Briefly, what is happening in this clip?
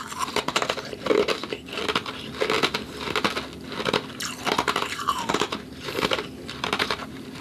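Half-moon ice cubes being bitten and chewed close to the microphone.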